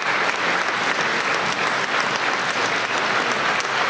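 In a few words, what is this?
audience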